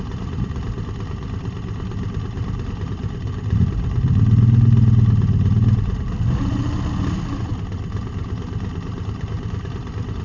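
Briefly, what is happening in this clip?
Motorcycle engine running steadily at idle.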